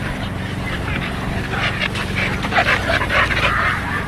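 Two dogs playing together on leashes, with a run of short dog vocal sounds in the second half.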